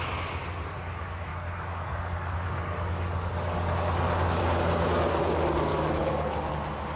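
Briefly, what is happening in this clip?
Highway traffic passing.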